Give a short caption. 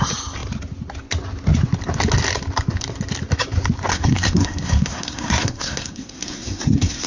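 Hands unwrapping and opening a cardboard trading-card blaster box: plastic wrap crinkling and tearing and the cardboard flap being worked open. Irregular knocks and thumps come as the foil card packs are pulled out and set down on the table.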